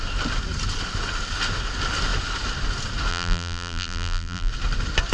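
Wind buffeting the microphone over the open sea, with a steady low hum underneath and a couple of sharp knocks near the end.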